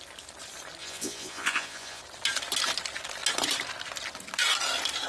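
Metal ladle stirring big shrimp in a pot of hot soup broth, clinking against the pot and the shells: a few sharp knocks, the three loudest about a second apart in the second half, over a low steady hiss from the hot broth.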